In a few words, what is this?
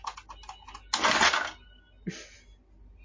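toy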